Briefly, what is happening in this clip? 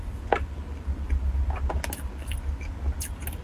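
Scattered small clicks and crackles from a black plastic food tray being handled and soft green cream-filled cakes being pulled apart and chewed, over a low steady hum.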